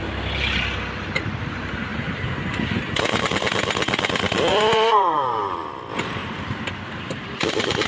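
Large pneumatic impact wrench hammering on a truck's wheel nuts in a fast, loud rattle, in two long runs. Between them its air motor whines up and down in pitch, around four and a half seconds in and again near the end.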